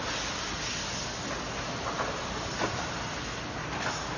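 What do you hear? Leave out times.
Steady machine noise from an automatic soldering robot line.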